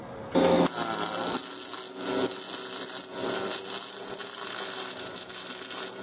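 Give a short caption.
Aluminum MIG welding with a spool gun, DC electrode positive.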